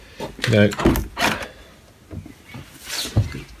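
A Maserati's door being opened: a sharp latch clunk about a second in, followed by softer handling clicks and rustle.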